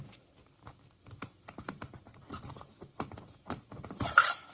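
Metal Poké Ball collector's tin being handled and opened: scattered light clicks and taps of the tin, with a louder scrape about four seconds in.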